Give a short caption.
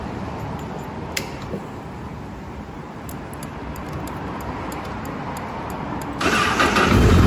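Honda CBR1000RR inline-four with an aftermarket TSR muffler.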